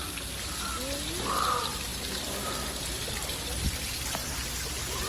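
Steady rushing of running water, with faint voices rising and falling over it and a single soft knock about three and a half seconds in.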